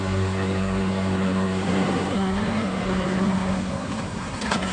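John Deere 9620T track tractor's 12.5-litre turbocharged diesel engine running steadily under load as it pulls a reel disk through the soil, a constant low hum. A couple of sharp clicks come near the end.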